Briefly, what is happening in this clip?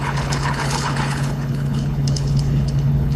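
Whole coffee beans poured from a bag into an espresso machine's bean hopper.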